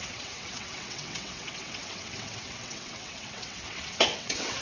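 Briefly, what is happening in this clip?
Onion and spice masala sizzling in oil in an aluminium kadai while a flat metal dosa turner stirs it, scraping against the pan.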